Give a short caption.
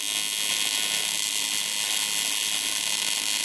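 AC TIG welding arc on aluminum, running at about 105 amps with the AC frequency at 100 Hz: a steady, unbroken buzzing hiss.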